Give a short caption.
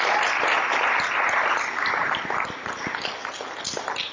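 Audience applauding.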